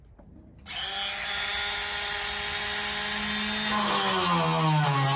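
Battery-powered Dremel rotary tool with a small cutting disc starting up about half a second in with a steady high whine. About three and a half seconds in it gets louder and drops in pitch as the disc cuts into the tailgate's sheet steel.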